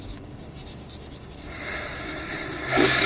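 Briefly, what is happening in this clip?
Felt-tip marker rubbing on paper in many short colouring strokes, filling in an area with colour.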